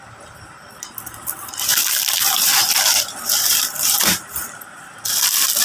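Crinkling and rustling of the clear plastic packaging around folded suits as they are handled and lifted, starting about two seconds in, pausing briefly near the end, with one sharp click in the middle.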